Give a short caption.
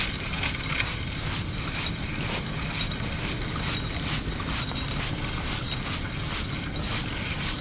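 Spinning reel cranked steadily on a fishing rod.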